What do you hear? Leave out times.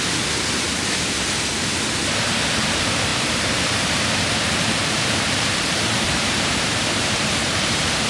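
Steady rush of Nevada Fall's falling water, an even wash of noise.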